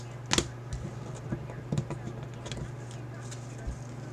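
Stiff chrome trading cards being flipped and slid against each other in the hands: a scattered series of light clicks and snaps, over a steady low hum.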